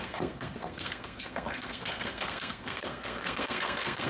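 Tissue paper and a paper gift bag rustling and crackling in quick, irregular bursts as a hand rummages through the bag, busiest near the end.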